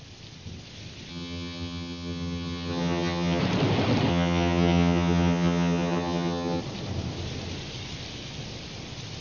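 Rain falling with a long roll of thunder. The thunder swells suddenly about three seconds in and slowly dies away. It is a recorded storm effect, not weather at the road.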